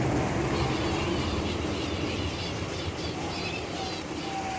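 Small aviary birds chirping on and off over a steady low rumble, with a short thin whistled note near the end.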